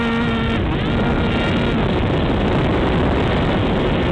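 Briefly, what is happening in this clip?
Electric motor and pusher propeller of an Easystar foam model plane whining at a steady pitch, heard from the onboard camera with wind rushing over its microphone.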